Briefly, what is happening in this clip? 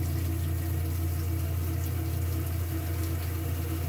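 Top-loading washing machine spinning its basket, the motor giving a steady low hum.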